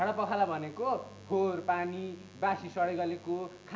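A person talking over a steady low electrical hum in the recording.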